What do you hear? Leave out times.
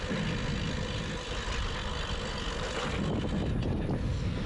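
Steady low rumble of wind on the microphone and bicycle tyres rolling on asphalt, swelling a few times as motor vehicles pass on the road alongside.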